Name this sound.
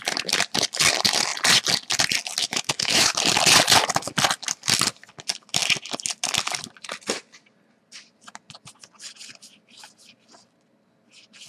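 foil wrapper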